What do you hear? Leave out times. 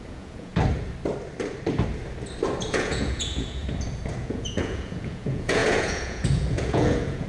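Squash rally: the ball smacking off rackets and the court walls, about ten sharp hits with hall echo.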